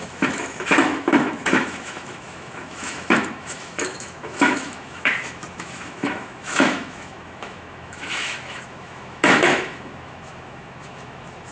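Hard knocks and cracks from a cheap plastic motorcycle helmet being stamped on and pressed under a boot: a dozen or so irregular strikes, the loudest about nine and a half seconds in.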